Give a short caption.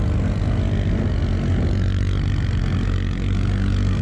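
CFMOTO ATV on Camso snow tracks, engine running under steady throttle with the hiss and rumble of the tracks.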